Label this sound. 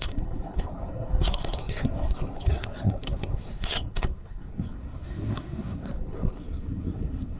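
wind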